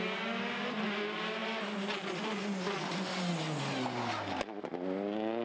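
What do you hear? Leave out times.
Citroën DS3 rally car's engine revving hard and accelerating through the gears, its pitch climbing and dropping again and again as it shifts and slows for corners.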